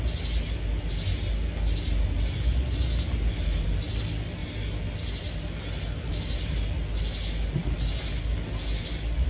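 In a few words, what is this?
rumble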